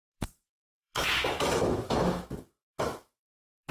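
Pool shot: a sharp click of the cue tip on the cue ball, then about a second later a longer rumbling rattle as the pocketed 8-ball drops and rolls away inside the table, followed by two short knocks of balls striking.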